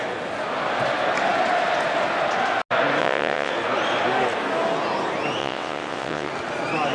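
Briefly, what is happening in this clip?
Football stadium crowd singing and chanting, a dense wall of thousands of voices that holds steady.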